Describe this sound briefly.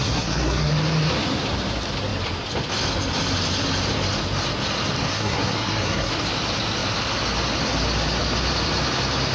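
MSRTC bus engine running as the bus drives along, with the steady rumble and road noise of the driver's cabin.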